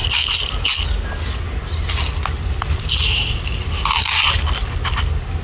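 Irregular dry crunching and crackling of fallen leaf litter in several short bursts, over a low steady background rumble.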